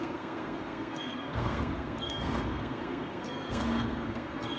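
Hyundai Kia SKT 21 LMS CNC turning lathe running with a steady mechanical hum. Short high chirps and clicks recur about once a second, and a lower rumble comes in about one and a half seconds in.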